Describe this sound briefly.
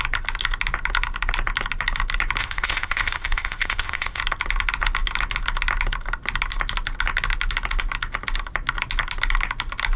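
Continuous fast typing on a Tofu65 mechanical keyboard fitted with lubed Gateron Ink Black linear switches in a tray-mounted polycarbonate plate, under PBT keycaps: a steady, dense run of keystroke clicks.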